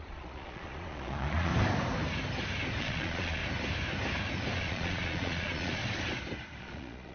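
High-speed electric passenger train passing at speed over a level crossing: a loud rush of wheels on rail with clickety-clack that builds over about two seconds and holds steady. It drops off suddenly near the end as the last coach clears, then fades.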